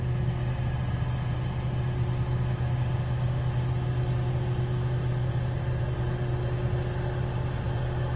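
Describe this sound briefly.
An engine running steadily: a constant low hum with a few faint, steady higher tones and no change in speed or load.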